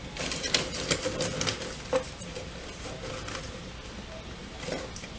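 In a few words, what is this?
paper slips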